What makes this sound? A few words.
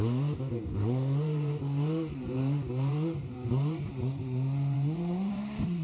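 UTV engine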